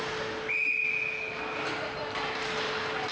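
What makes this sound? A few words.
whistle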